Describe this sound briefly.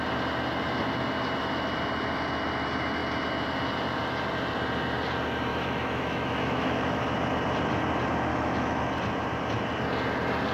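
Salem 1600 coal auger drilling machine running steadily and loudly, its engine under load as it drills into a coal seam.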